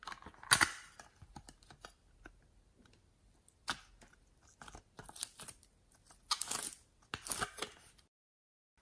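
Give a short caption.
Hands squeezing and stretching soft slime, making irregular sticky crackling and popping sounds, with a few louder bursts among quieter squishes.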